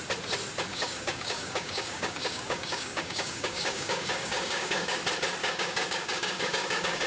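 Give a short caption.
Steam traction engine running in place.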